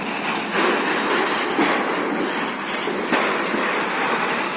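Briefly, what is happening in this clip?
Steady, loud rushing hiss of a fire hose's water jet spraying, with a few faint knocks.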